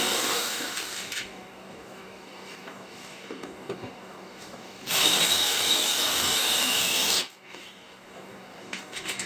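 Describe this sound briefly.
A handheld power tool running at a steady high whine in three long runs.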